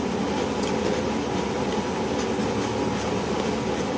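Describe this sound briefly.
Steady room noise, a low hum with hiss, with a few faint light ticks.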